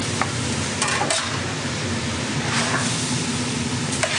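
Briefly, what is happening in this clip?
Commercial kitchen noise: a steady machine hum, with frequent irregular scrapes and knocks of utensils on pans and trays, as in stirring food in bulk.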